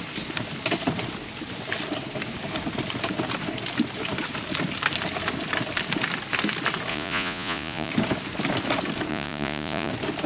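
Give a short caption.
Loaded fishing tackle trolley being wheeled along a rough path, its wheels and frame rattling and clattering with a dense run of small knocks. The sound is picked up by a camera mounted on the trolley itself.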